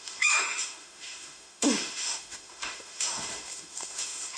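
Eighteen-day-old Australian Shepherd puppies squeaking and whining as they crawl and tussle on a blanket: a short sharp squeak about half a second in, a low falling grunt a second later, and a whine near the end, over the scuffling of paws on fabric.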